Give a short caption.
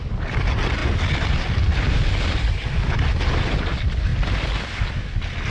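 Skis scraping and carving over chopped-up snow in a run of turns, the hiss swelling and fading with each turn, over heavy wind rumble on the microphone.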